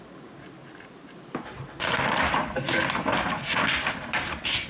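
Sheets of lined notebook paper being handled and shuffled on a desk: a quick, irregular run of crackling rustles starting about two seconds in and stopping near the end.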